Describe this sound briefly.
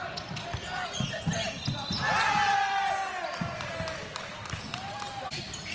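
Basketball bouncing on a hardwood gym floor during play, with voices calling and shouting in the hall.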